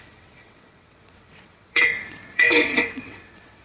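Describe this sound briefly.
A metal lid clanking against a metal cooking pot: a pair of sharp, ringing knocks.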